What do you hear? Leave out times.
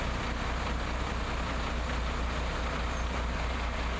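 Loud, steady engine running at idle with a deep, continuous hum.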